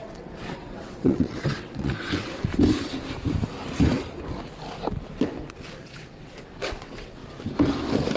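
Handling noise from a phone's microphone rubbing and bumping against clothing: irregular muffled thumps about every second or so, over fabric rustling.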